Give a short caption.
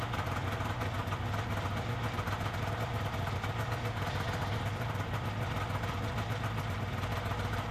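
A 1979 Scorpion Whip snowmobile's Cuyuna 440 two-stroke engine idling steadily.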